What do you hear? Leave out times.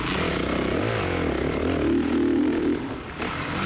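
Motocross dirt bike engines racing, revving up and dropping back over and over as the riders accelerate and back off around the track.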